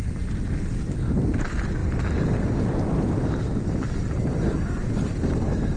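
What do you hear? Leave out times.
Wind buffeting a helmet- or bike-mounted action camera's microphone as a mountain bike rolls fast down a dirt trail, with the tyres rumbling over the ground. The noise is loud and steady, heavy in the low end.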